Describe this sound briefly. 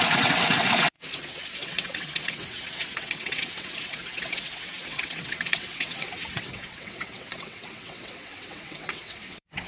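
Running water: a shallow stony stream flowing and spring water splashing from a pipe spout onto rocks, heard as a steady rushing trickle that jumps abruptly in loudness several times as the shots change.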